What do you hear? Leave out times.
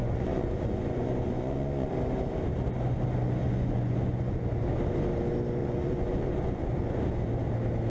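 Suzuki Hayabusa's inline-four engine running at highway speed, its pitch climbing slowly several times as the bike gathers speed, over a steady rush of wind noise.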